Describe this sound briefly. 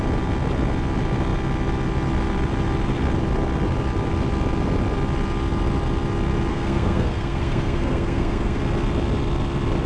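Single-cylinder 240cc OHC-converted engine of a Honda Titan 2000 motorcycle pulling hard at a steady high cruising speed.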